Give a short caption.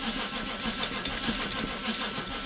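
Starter cranking a 1983 Chevy 6.2 V8 diesel on a cold start with the glow plugs not used, the engine turning over in an even pulsing rhythm without catching.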